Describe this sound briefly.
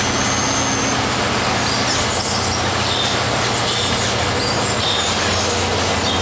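Tropical forest ambience: a steady hiss and low hum with scattered short, high chirps from small birds and insects.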